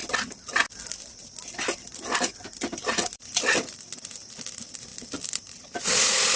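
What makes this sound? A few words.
cooking utensils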